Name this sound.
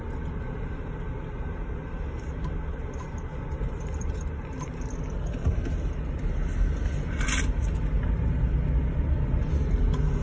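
car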